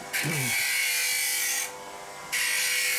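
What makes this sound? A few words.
bench grinder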